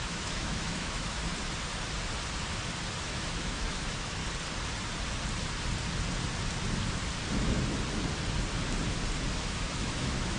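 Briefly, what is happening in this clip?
Steady rain during a thunderstorm.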